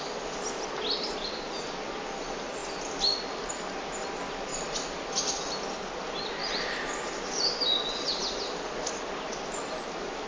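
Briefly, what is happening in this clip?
Small birds chirping.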